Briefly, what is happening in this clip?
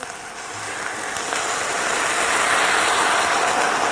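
Dry red wine poured from a bottle into a very hot stainless-steel pot of seared lamb and vegetables, hissing and sizzling as it flashes into steam.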